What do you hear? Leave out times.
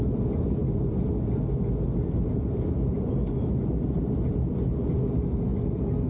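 Steady low drone of a turboprop airliner's engines and propellers, heard from inside the cabin as the aircraft rolls on the ground.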